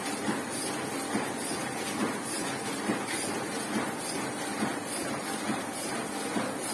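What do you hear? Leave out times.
Heidelberg KORS single-colour sheetfed offset press running at production speed.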